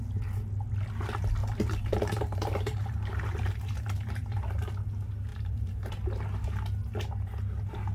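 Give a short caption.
Dry charcoal cement crumbled by hand over a bucket of water, with powder and chunks breaking off and splashing into the water in repeated bursts.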